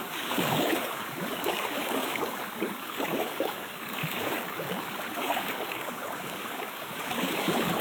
Sound of the surf, Russia, The White Sea. - Sound of the surf.
Cape Vazhennavolok. Sound of the surf.
Мыс Важеннаволок. Шум прибоя.